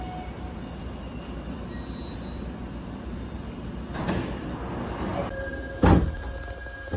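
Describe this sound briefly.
Subway train standing at the platform with a steady low rumble.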